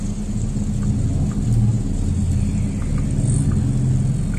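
Steady low rumbling hum, a little louder about two seconds in, with a few faint ticks.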